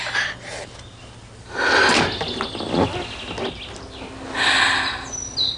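A boy's sobbing gasps: two loud, ragged breaths about one and a half and four and a half seconds in, between quieter sniffles. A short high bird chirp comes near the end.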